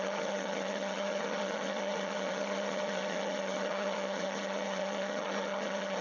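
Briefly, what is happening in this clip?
Boxford metal-turning lathe running at a steady speed, a constant motor and gear hum as the spindle turns a threaded chuck screw against the screw-cutting tool.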